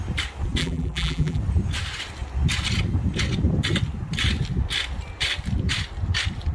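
Metal rake dragged through wet, gravelly concrete mix, spreading it along a foundation trench: repeated scraping, crunching strokes about two a second, easing off near the end.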